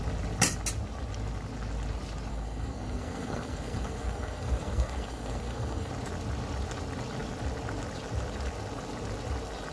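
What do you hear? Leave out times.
Adobo sauce with pork hock, potatoes and saba bananas bubbling at a steady boil in a metal pan as it reduces and thickens.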